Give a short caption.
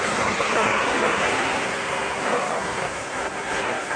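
A board sliding fast down loose volcanic gravel: a steady rushing, gritty hiss, mixed with wind on the microphone.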